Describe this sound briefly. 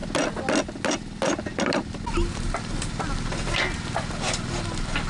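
Cleaver chopping raw pork on a thick wooden chopping block.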